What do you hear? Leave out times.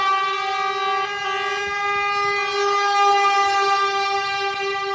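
Truck air horn held down in one long steady blast.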